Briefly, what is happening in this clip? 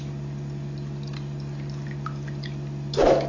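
Small personal blender running at full speed, its inverted jar grinding coriander leaves, coconut and water into a thin green juice.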